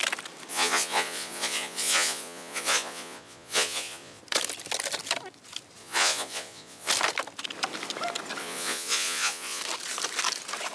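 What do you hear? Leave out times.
Dry dead branches cracking, snapping and knocking together as they are gathered and handled, a long run of sharp irregular cracks and knocks.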